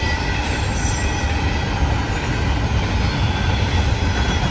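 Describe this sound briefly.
Double-stack intermodal freight train's container cars rolling past steadily: a continuous low rumble of wheels on rail.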